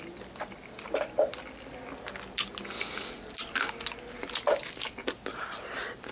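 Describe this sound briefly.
Close-miked chewing and lip-smacking of a person eating braised chicken adobo and rice by hand.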